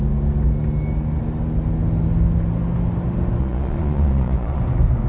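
Mercedes G-Wagon's Brabus 3.6-litre engine running steadily while driving, with low tyre and road rumble, heard from inside the cabin.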